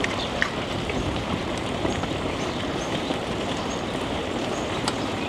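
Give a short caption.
Bicycle rolling along a street: steady tyre and road noise.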